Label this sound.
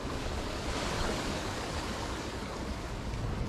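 waves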